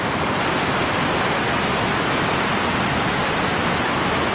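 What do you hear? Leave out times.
Water pouring through the Joseph-Samson dam on the Saint-Charles River: a loud, steady rush with no change.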